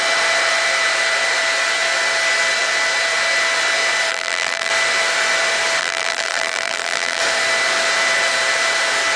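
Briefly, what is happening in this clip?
Hair dryer running steadily: an even rush of blowing air with a thin steady whine in it, heating a motorcycle's vinyl sticker to loosen it for peeling.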